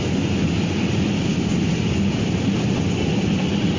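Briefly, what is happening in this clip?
Freight train of hopper wagons passing at speed.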